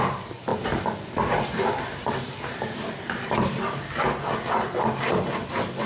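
Wooden spatula stirring and scraping a thick grated-coconut and milk mixture around a nonstick frying pan, in short strokes about twice a second; the milk has cooked fully dry.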